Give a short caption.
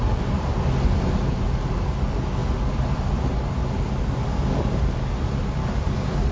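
Car engine and tyre and wind noise heard from inside the cabin while driving at speed around a racetrack, a steady drone whose engine note shifts in pitch now and then.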